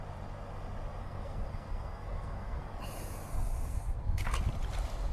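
Steady low rumble of wind on the microphone, with a brief hiss about three seconds in. About four and a half seconds in comes a short splash as a small skimmer bream is dropped into the keepnet.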